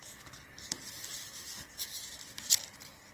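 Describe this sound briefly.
Small handling sounds of a dissecting needle and glass microscope slide.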